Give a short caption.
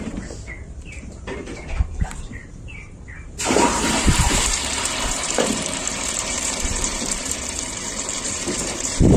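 Corn fritter batter frying in hot oil.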